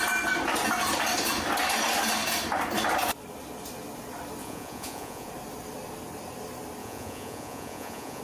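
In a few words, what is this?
ice dispenser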